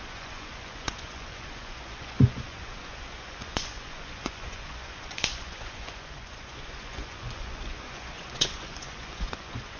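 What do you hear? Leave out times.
Steady rain falling, an even hiss, with a few sharp taps of drops or knocks close by.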